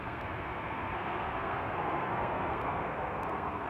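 Boeing 737-300's CFM56 jet engines heard across the airfield during the landing roll: a steady rushing jet noise that swells a little about halfway through.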